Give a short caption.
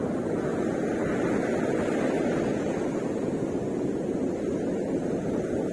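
Ocean surf breaking on a sandy beach.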